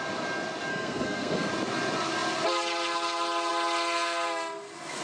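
Diesel freight locomotive's multi-note air horn: one blast cuts off at the start and a second blast of about two seconds sounds from about two and a half seconds in. Between and after the blasts, the locomotives and train rumble past close by.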